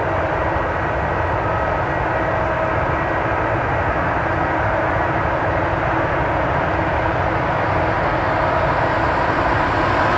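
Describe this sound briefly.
Distant jet engines of an Airbus A320-200 airliner on landing approach: a steady rumbling noise with faint held whining tones.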